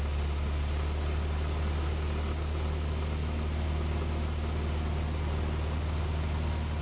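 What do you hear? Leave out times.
Cessna light aircraft's piston engine and propeller heard from inside the cabin, running at low power while taxiing.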